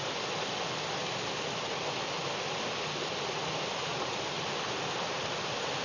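Water of a small stream waterfall rushing and splashing steadily over rock ledges. Near the end it cuts off abruptly to a quieter background hiss.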